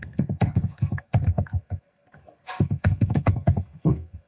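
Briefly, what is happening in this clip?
Typing on a computer keyboard.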